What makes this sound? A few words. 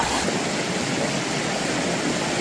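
stream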